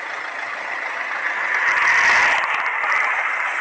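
A road vehicle passing close by: a rushing noise that builds to its loudest about two seconds in and then eases off.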